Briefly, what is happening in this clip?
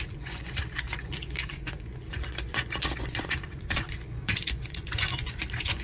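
Plastic clicks, taps and snaps of a Magic Square MS-02 Light of Peace transforming robot figure as its parts are moved and pressed into place by hand, in irregular quick runs.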